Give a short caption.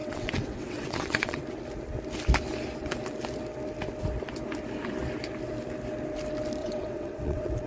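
A mailed package being opened by hand: irregular crinkling, rustling and tearing of the packaging, with sharper crackles now and then, over a faint steady hum.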